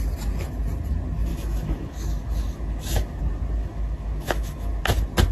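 Paper banknotes being handled and laid down on a cloth: faint paper rustles and a few light taps, the sharpest two close together near the end, over a steady low hum.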